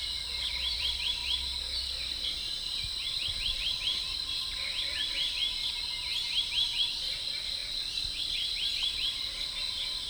種瓜路4-2號, TaoMi Li, Puli Township - Early morning
Birdsong, Chicken sounds, Frogs chirping, Early morning